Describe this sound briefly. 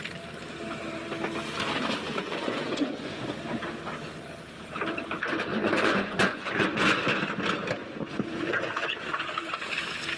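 Sany excavator working a rock pile: its engine and hydraulics run with a tone that comes and goes, under loud crunching and clattering of broken stone in several bursts as the bucket digs into the pile and dumps into a dump truck's bed.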